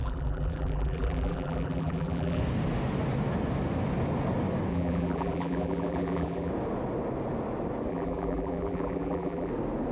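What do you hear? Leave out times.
Underground light-rail tram running through the station tunnel.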